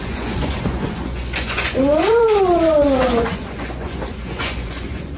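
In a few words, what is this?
vocal call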